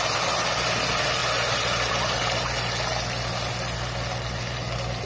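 Tamarind water mixed with chilli powder and salt poured into hot, oily tomato masala in an open pressure cooker, the liquid splashing in and the sizzle dying away steadily as it goes in.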